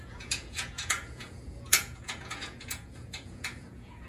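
Irregular light clicks and taps of small hardware parts being fitted and worked into a metal stand bracket, with one sharper click about two seconds in.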